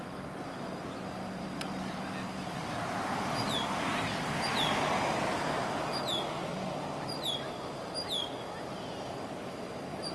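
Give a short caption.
Outdoor street noise with a steady low hum.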